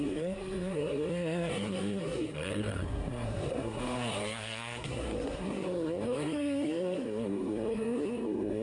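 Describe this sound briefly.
Yamaha YZ125 two-stroke single-cylinder dirt bike engine, heard close up from a camera on the bike, revving up and dropping back again and again as the rider works the throttle through the track.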